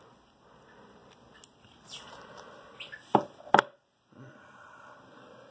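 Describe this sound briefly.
Small-parts handling noise as lock pins and the brass cylinder plug are worked with steel tweezers: faint ticks and rustles.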